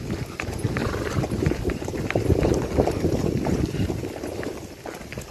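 Horse hoofbeats on a dirt trail at a quick, uneven gait, with the rattle and rustle of riding. Louder in the middle and fading near the end.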